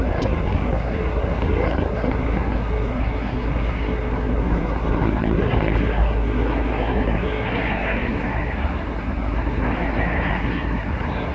berlin, tempelhofer feld: rollweg nahe a - the city, the country & me: taxiway close to freeway a 100
taxiway close to suburban railway and freeway a 100, police helicopter monitoring the area, sound of the freeway, suburban train passes by
the city, the country & me: may 8, 2010